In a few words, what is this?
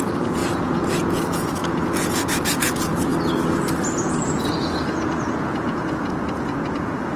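nail file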